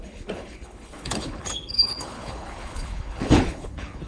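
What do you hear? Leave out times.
A door being opened and shut, with several knocks and handling clicks.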